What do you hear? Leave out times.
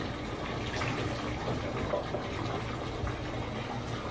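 Bathtub faucet running, a steady stream of water pouring into the tub.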